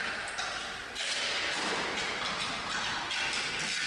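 Giant panda chewing bamboo shoots, with a series of sharp crunches: the loudest about a second in, more at irregular intervals and another strong one near the end.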